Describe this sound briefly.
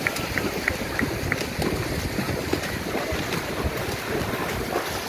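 Many people wading and running through shallow seawater, a steady irregular splashing of legs through the water, with wind on the microphone.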